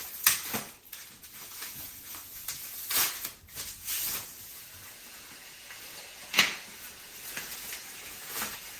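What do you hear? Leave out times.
Irregular knocks and clacks of long white TV bezel strips being handled and set down on a wooden floor.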